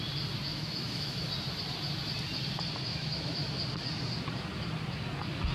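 Outdoor ambience: a steady low engine-like hum with a continuous high, even drone like insects, broken by a sharp click about three and a half seconds in and a low thump near the end.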